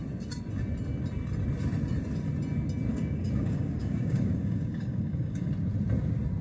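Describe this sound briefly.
Solar-powered electric railcar rolling along the track toward and past the listener. Its wheels rumble louder and louder as it nears, with a few sharp clacks over the rail joints.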